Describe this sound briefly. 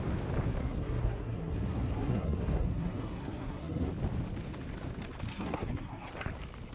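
Wind buffeting a mountain bike's helmet or handlebar camera microphone during a fast downhill run, mixed with the rumble and rattle of the bike over a dirt forest trail.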